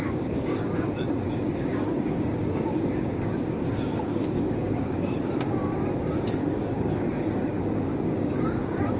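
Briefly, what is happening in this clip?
Steady cabin noise of a jet airliner in flight, heard at a window seat beside the wing: the engines and rushing air make a loud, even noise.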